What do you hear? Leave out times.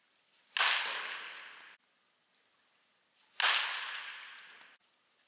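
Baseball bat hitting pitched balls in batting practice.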